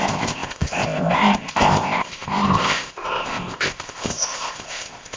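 Jagdterrier growling in several spells while nosing at a crate, worked up over a hare; the sound weakens toward the end.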